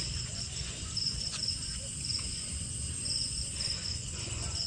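Crickets chirping in short, pulsed trills repeated every second or so, over a steady low rumble.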